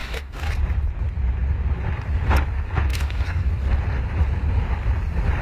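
Breaking surf whitewater churning over a kayak's bow-mounted action camera: a loud low rumble of turbulent water buffeting the microphone, with a few sharp splashes or knocks.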